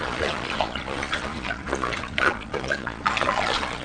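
Spoon stirring water in a small bucket, the water sloshing and trickling as pH-minus granules are dissolved in it.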